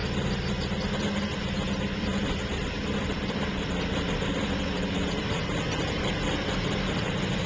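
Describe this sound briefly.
Porsche 917's air-cooled flat-twelve racing engine running steadily at idle, on its first run in thirty years.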